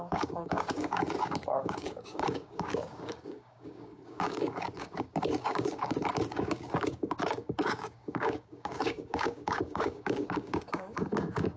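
A plastic spoon stirring sauce in a plastic bowl, clacking and scraping against the sides in quick strokes of about three or four a second, with a brief lull near the middle.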